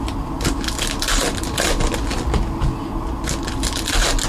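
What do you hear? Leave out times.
Trading-card pack wrappers being torn open and crinkled.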